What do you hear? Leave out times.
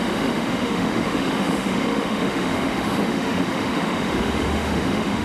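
A Freightliner freight train's wagons rolling steadily past on the rails, a constant rumble with faint, brief high squeals from the wheels.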